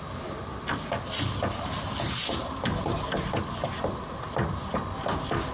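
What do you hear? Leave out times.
Maine Coon kitten pawing at a window.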